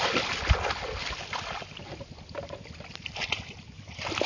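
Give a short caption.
Shallow pond water splashing and sloshing as a person wades through it and gropes about in it by hand, in uneven stretches with short pauses.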